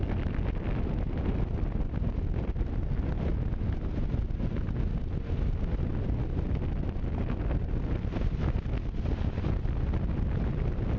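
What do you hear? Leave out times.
Steady wind buffeting the microphone on a boat running at speed, with water rushing along the hulls and wakes.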